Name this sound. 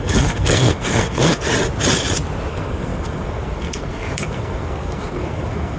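knife carving wood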